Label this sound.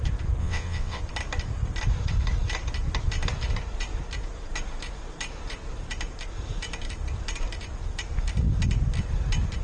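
bicycle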